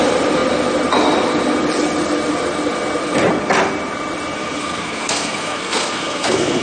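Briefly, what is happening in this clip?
Vertical log centering machine working on a veneer log: a steady machine hum with irregular clanks and knocks as its clamping arms and heads move on the log.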